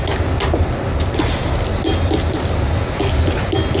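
Wooden chopsticks mixing sauced instant noodles on a ceramic plate: soft wet squishing with irregular light clicks of the chopsticks against the plate.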